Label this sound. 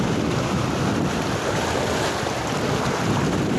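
wind and surf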